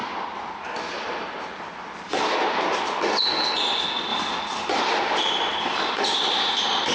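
Tennis rally: sharp racket-on-ball strikes about every second to second and a half, starting about two seconds in, echoing in a large indoor hall, with short high squeaks from shoes on the court.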